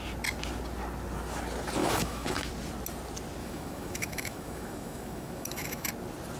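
Shears snipping through soft suede-like leather along a curved line: faint, scattered snips, some in short clusters.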